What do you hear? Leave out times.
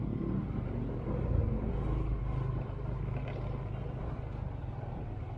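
Motor vehicle engine running steadily with traffic and road noise.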